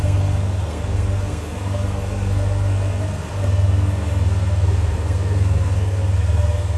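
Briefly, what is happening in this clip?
Heavy diesel engine of a railway recovery crane running steadily under load as it lifts a derailed locomotive, a deep drone that steps up and down in strength a few times.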